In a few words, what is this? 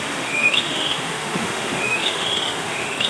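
stream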